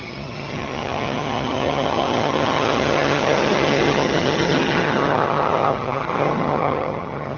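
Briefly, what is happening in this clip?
F-35B stealth fighter's jet engine running loud.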